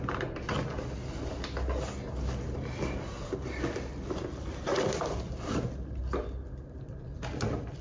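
Handling noise from unpacking a rechargeable phone ring light: scattered clicks, taps and rustles of its parts and packaging, with the loudest knock about four and a half seconds in.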